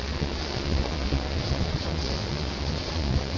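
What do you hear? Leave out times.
Steady rain, a dense even hiss.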